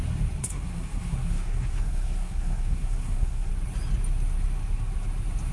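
Engine and road noise of a moving van heard from inside its cab: a steady low rumble.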